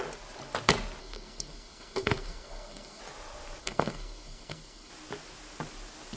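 BMX bike landing hops and tricks on asphalt: sharp clacks and bangs of tyres and frame hitting the road. Three loud impacts come about a second and a half apart, the third the loudest, followed by several fainter knocks as the rider moves away.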